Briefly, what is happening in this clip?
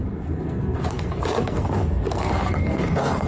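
Wrapping being torn and crumpled off a small gift box by hand, in irregular crackling rustles.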